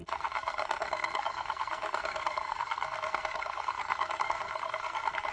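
Euler's disk, a heavy metal disc spinning and rolling on its edge on its mirrored base, making a continuous fast rattling whir. It starts abruptly just after the beginning.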